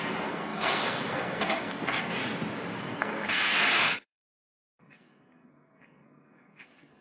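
Industrial bakery oven's machinery running: a loud rushing, clattering noise with repeated surges, ending in a louder burst that cuts off abruptly about four seconds in. After a moment of silence, crickets chirr steadily and faintly, with a few light clicks.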